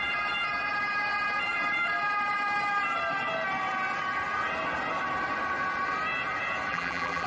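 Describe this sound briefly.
Ambulance siren sounding continuously in a steady, regularly repeating pattern through street traffic.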